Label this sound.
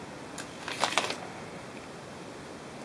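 packaging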